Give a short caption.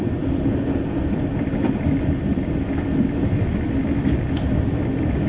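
Adelaide suburban diesel railcar running along the track, a steady rumble of engine and wheels heard from the cab end.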